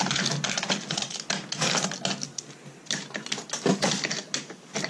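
Wooden toy train cars and track pieces clattering as they are handled and pushed along a wooden railway: a fast, irregular run of clicks and knocks.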